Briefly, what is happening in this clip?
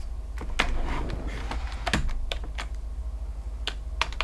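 Keystrokes on a wired computer keyboard, typed in short, irregular runs of clicks.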